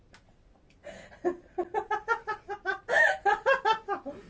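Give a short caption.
A person laughing.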